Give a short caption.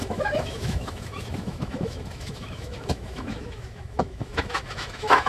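Kitchen clatter: scattered light clicks and knocks of cookware and utensils as food is handled at the counter and stove.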